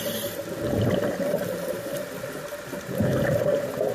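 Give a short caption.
Scuba regulator breathing underwater.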